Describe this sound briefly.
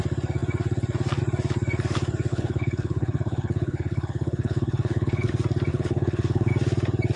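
Motorcycle engine running as it rides along a dirt track.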